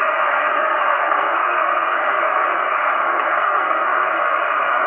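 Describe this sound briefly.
Cybernet Beta 1000 FM CB radio's speaker giving steady, even receiver hiss with the squelch open: no station is heard on any channel. Faint scattered clicks come as the channel switch is turned.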